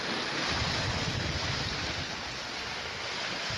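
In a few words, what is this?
ocean waves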